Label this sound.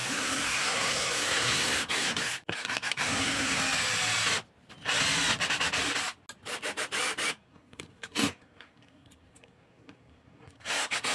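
drill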